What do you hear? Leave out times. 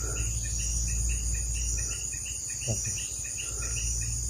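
Crickets and other insects trilling in a steady faint chorus, with a quicker pulsing chirp beneath the high trill.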